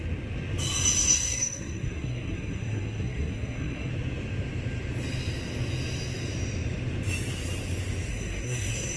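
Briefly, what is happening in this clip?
Intermodal freight train's container well cars rolling past at speed: a steady rumble of wheels on rail.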